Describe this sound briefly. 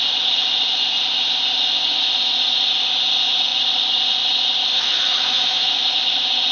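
MIC L30 semi-automatic aluminum tube filling and sealing machine running, its electric motor and drive making a loud, steady mechanical noise with a high hiss.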